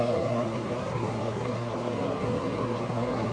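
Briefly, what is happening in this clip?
A steady low hum that does not change, with faint steady tones above it.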